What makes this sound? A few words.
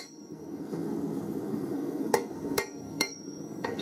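blacksmith hammer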